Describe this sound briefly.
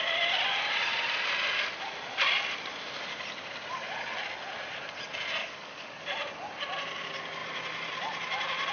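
Small electric RC truck's motor and gears whining as it drives.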